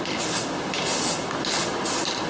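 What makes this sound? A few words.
spray can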